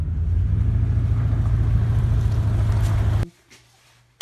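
A car running, heard as a steady low rumble, cuts off suddenly about three and a half seconds in. Near the end comes a short rush of hissing noise lasting under a second.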